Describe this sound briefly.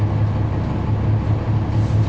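Cummins ISL9 diesel engine of a 2011 NABI 40-SFW transit bus heard from on board, droning steadily under way.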